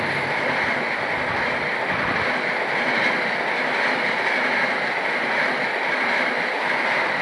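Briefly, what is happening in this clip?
KA Sancaka express passenger train passing at speed.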